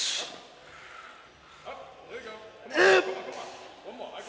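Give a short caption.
A man grunting and exhaling hard as he strains through heavy reps of incline bench press on a Smith machine.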